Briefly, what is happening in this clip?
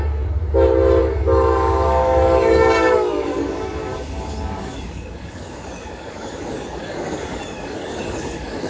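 Amtrak passenger train passing at speed.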